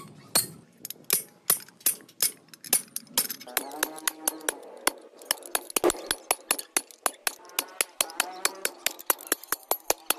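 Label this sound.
hammer and chisel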